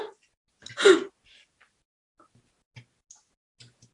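A person's brief, breathy vocal sound in two short bursts, the second and louder one about a second in, then near quiet.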